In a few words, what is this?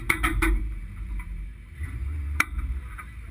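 race car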